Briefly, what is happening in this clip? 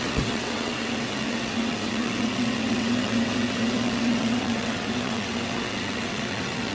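Bathroom extractor fan running with a steady hum.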